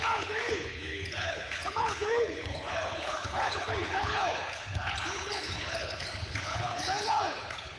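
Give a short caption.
Spectators and players talking and shouting over one another in an echoing gym, with a basketball bouncing on the hardwood court during play.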